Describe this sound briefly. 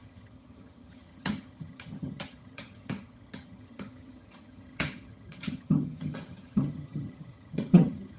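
Scattered clicks and taps of a plastic installation card and fingertips on a smartphone's screen and edges as bubbles are pushed out from under a freshly applied Zagg Invisible Shield film. A few dull knocks on the wooden desk come late.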